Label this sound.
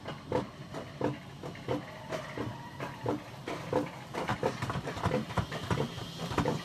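alpine coaster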